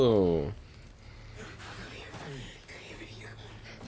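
Film soundtrack audio: the end of a loud drawn-out cry that falls in pitch and cuts off under a second in, followed by quiet voices and breathy sounds.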